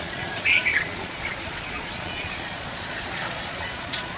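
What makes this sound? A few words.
bird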